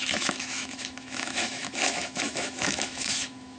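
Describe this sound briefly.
Handling noise from an unplugged AEG UltraOne vacuum cleaner: irregular sharp plastic clicks and knocks as its cover and filter compartment are opened and worked. Between them, a packing sheet and a paper label rustle and crinkle.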